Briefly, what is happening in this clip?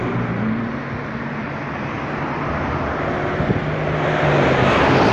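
Road traffic: cars driving past on a two-lane road, with steady engine and tyre noise.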